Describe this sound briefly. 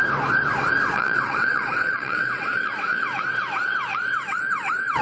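Ambulance siren sounding a fast yelp.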